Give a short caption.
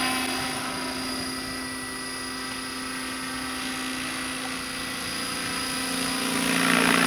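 Bell 206 JetRanger-type helicopter in flight: a steady high turbine whine over the rotor noise.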